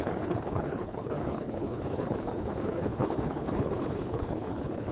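A passenger train running: a steady rumble of wheels and carriage, with some wind on the microphone.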